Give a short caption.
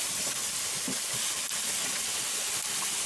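Pork medallions sizzling on the grate of a charcoal kettle grill, a steady hiss, with a few sharp clicks of metal tongs on the meat and grate as the pieces are turned.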